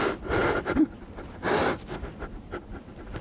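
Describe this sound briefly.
A man breathing hard, panting in several heavy, uneven breaths, with one short catch of the voice among them, in the excitement of having just shot a big whitetail buck with his bow.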